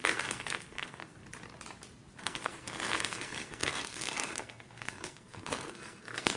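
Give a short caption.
Clear plastic bag crinkling and rustling as hands squeeze and knead the white slime mix inside it, an irregular crackle with a few brief pauses.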